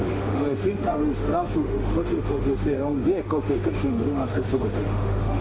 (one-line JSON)
{"title": "kosice, furca (dargovskych hrdinov)", "date": "2010-08-26 19:35:00", "description": "man explaining his theory why there must be at least 1000 pubs (krcmy) in kosice and wondering how all of 'them' survive", "latitude": "48.74", "longitude": "21.28", "timezone": "Europe/Kiev"}